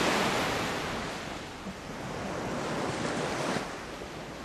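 Surf washing in: an even hiss of ocean waves that swells and fades in slow surges, one receding near the start and another building and ebbing late on.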